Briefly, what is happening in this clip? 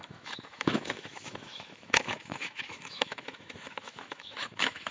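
Cardboard product box being opened and handled: a string of scattered clicks, scrapes and rustles as the flaps are pulled open and the inner tray slid out.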